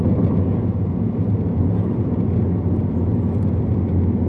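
Steady low road and engine rumble of a moving car, heard from inside the cabin.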